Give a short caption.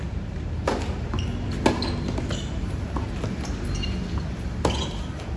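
Tennis ball struck by rackets during a doubles rally.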